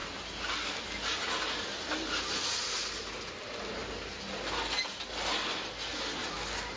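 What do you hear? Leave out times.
Freight train tank cars rolling past close by.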